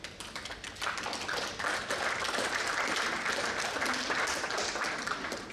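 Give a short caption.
Audience applauding.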